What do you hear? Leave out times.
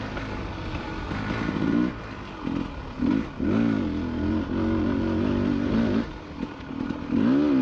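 Dirt bike engine running under constant throttle changes, its pitch rising and falling as it revs up and eases off, with frequent short drops where the throttle is rolled off. Short knocks and clatter come through as the bike rides over rough ground.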